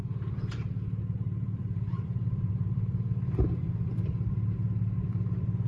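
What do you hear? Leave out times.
Nissan Frontier pickup's engine running at low crawling revs, growing gradually louder as the truck comes closer over rocks and roots.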